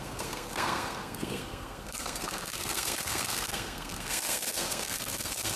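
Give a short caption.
Cardboard box flaps and a clear plastic bag crinkling and rustling as a boxed novelty coin bank is unpacked by hand.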